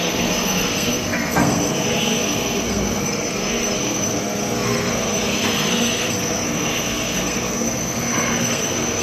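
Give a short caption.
Soda-cracker production line machinery running: dough sheeting and laminating rollers and conveyor belts, a steady mechanical hum with a constant high whine and a few light clicks.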